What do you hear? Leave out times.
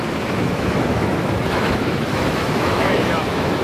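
Surf washing up a sandy beach and swirling around the shallows, with wind buffeting the microphone.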